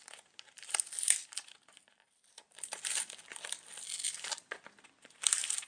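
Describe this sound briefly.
Clear plastic packaging crinkling and tearing as it is opened by hand. It comes in irregular bursts.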